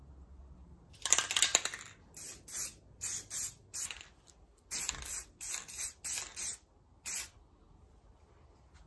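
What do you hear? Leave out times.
Rust-Oleum aerosol spray-paint can spraying in many short hissing bursts.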